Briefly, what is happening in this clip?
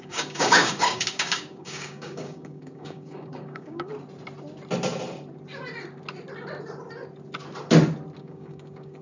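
Scattered clicks, taps and knocks of an air intake pipe and its silicone couplers being handled and fitted in an engine bay.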